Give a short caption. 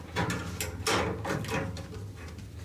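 A few light clicks and taps as the new thermocouple's copper tubing is handled and bent into place against the water heater's pipes and gas control valve.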